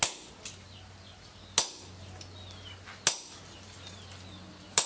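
Four heavy hammer blows, about a second and a half apart, on a tongs-held set tool pressed against red-hot leaf-spring steel on an anvil, each a sharp metallic strike with a short ring.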